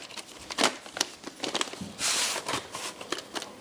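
A plastic VHS tape case being handled and turned over: a run of sharp clicks and taps, with a short rustling scrape a little past halfway.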